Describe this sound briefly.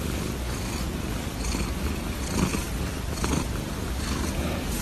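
Long-haired calico cat purring faintly and steadily while being scratched under the chin.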